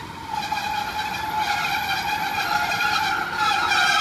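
Class 150 Sprinter diesel unit braking as it arrives at a platform. Its brakes give a high squeal that sinks slightly in pitch and grows louder, with more shrill tones joining near the end as the train draws close.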